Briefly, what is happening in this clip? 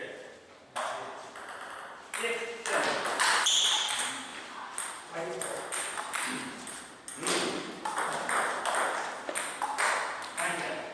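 Celluloid-type table tennis balls clicking off bats and the table at irregular intervals, each click with a short echo, and voices in the background.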